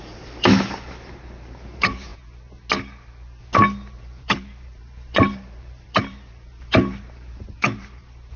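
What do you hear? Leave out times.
Hand axe blows striking an oak log as a railroad tie is hacked out.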